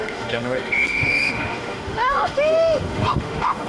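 A referee's whistle, one short steady blast about a second in, signalling the kick-off. A few short yelps and calls follow.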